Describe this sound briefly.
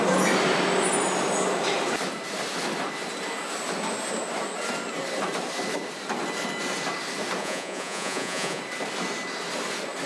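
Car body-shop production line: ABB industrial robot arms moving and welding steel car body shells, a steady mechanical noise with faint thin whines.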